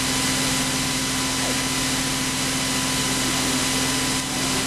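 Steady hiss with a low electrical hum and faint steady tones, the background noise of an old tape recording of a sermon, heard in a pause between phrases.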